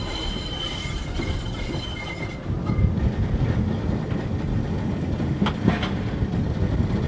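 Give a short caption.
Inside the cab of a Bulleid West Country light pacific steam locomotive, 34092 City of Wells, on the move: a fast, even beat with rail clatter and steam hiss.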